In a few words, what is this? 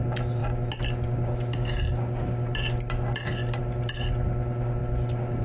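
cutlery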